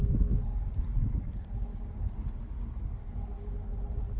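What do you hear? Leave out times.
Wind rumbling on the microphone of a camera moving along a road, mixed with the noise of wheels rolling over brick paving.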